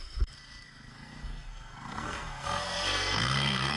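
Dirt bike engine revving hard under load on a steep hill climb, growing louder from about two seconds in, its pitch rising and falling with the throttle. A short sharp knock sounds about half a second in.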